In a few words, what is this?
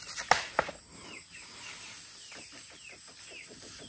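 chicks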